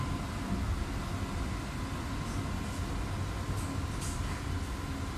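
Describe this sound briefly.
Sydney light rail tram heard from inside the passenger car while running.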